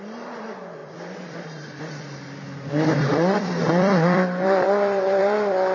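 Racing snowmobile engine, a steady drone at first, then loud from about two and a half seconds in as the sled comes over a jump. The revs swoop up and down a few times, then hold high before dropping away abruptly near the end.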